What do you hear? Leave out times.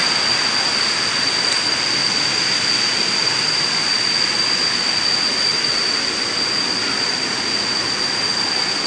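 Water rushing over rock slabs in a forest stream, a loud steady hiss, with a steady high-pitched drone over it.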